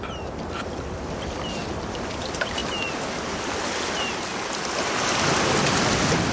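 Small waves washing onto a sandy beach as a steady rush, with a few faint short high chirps. Near the end, water poured from a plastic jug splashes over the wrapped calf and the rush grows louder.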